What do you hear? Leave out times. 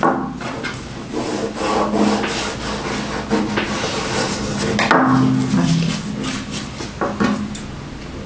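Hands rubbing and pressing glued crumpled kraft paper onto the sides of an MDF box: steady paper rustling with a few sharp knocks as the box is turned and handled.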